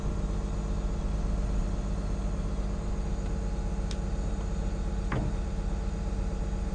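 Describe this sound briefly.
Caterpillar 321D LCR excavator's diesel engine running steadily.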